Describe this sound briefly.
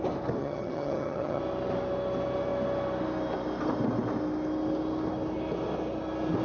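Japa 395 firewood processor running off a tractor PTO power pack: a steady machine hum from the tractor and hydraulics whose pitch dips a few times under load.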